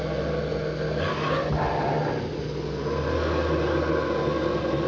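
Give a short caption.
A vehicle engine running, loud and steady, with no break.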